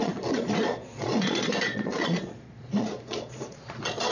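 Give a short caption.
Steel mast of a pickup bed crane being turned back and forth inside its freshly greased steel sleeve: irregular metal-on-metal scraping and rubbing.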